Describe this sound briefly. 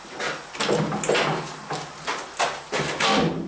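A man's voice talking indistinctly in two stretches, with light metal clinks and knocks as the radius rod and pin are handled on a tractor's front axle.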